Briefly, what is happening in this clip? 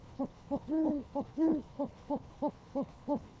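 Great horned owls hooting.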